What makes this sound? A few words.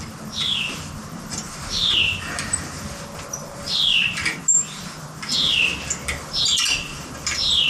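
metal threads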